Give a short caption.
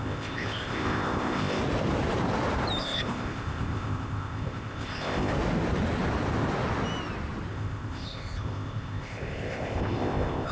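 Ocean surf.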